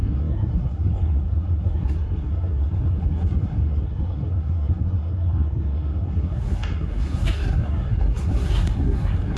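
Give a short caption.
Running noise inside a moving railjet passenger coach: a steady low rumble.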